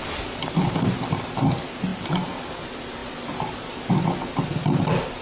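A loose wall outlet being pushed in with a finger and knocking and clicking in its box as it springs back out. It keeps popping out because the box sits too far back and needs spacers. Faint scattered knocks, with a quicker run of them near the end.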